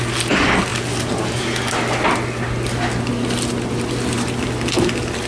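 Boxer puppies scrambling and playing on a tile floor, with a sharp knock about half a second in and two fainter knocks later, over a steady low hum.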